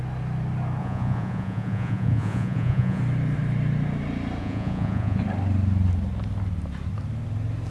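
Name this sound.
vehicle engine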